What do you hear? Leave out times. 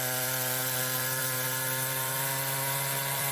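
Chinese-made two-stroke chainsaw running under load, cutting into a large old mahogany trunk.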